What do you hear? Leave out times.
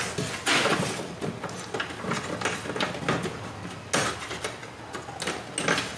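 Hands handling IDE ribbon cables and plastic connectors inside a metal computer case: irregular clicks, taps and rustling.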